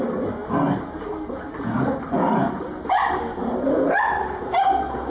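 Small dogs barking and yipping in play, a short sharp bark about once a second.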